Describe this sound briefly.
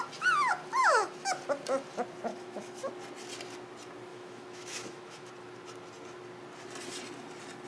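Several young Labrador retriever puppies whining in many short, high cries that rise and fall in pitch, often overlapping.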